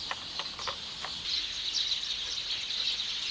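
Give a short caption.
Steady high insect chorus chirping outdoors.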